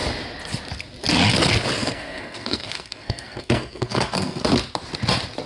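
A utility knife slicing through packing tape on a cardboard box, with the cardboard scraping and crackling as the flaps are pulled open. The sound comes as a run of short scrapes and clicks, loudest about a second in.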